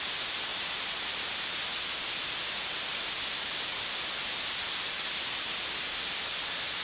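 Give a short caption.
Steady even hiss, brightest in the high end, with no speech or other events: the background noise of the recording chain.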